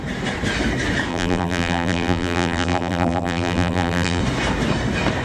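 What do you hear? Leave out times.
Steam-hauled preserved train heard from on board as it runs, with a steady rumble and rhythmic wheel clatter over the rail joints.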